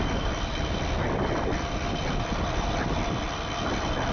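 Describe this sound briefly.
Wind rushing over the action camera's microphone, mixed with mountain-bike tyres rolling on asphalt on a downhill ride, swelling and easing irregularly.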